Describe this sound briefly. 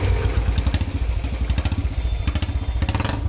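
Royal Enfield Bullet Standard 350 BS6 single-cylinder engine running through an aftermarket long Punjab silencer, with the stock catalytic converter still in place, showing its even fast beat.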